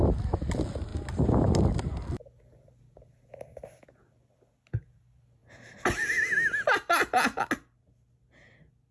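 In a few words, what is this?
wind, voice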